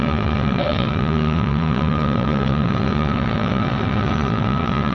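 Heavy marine diesel engines of a harbour tug running steadily under load as it pushes a large ship, a constant low drone with several held tones.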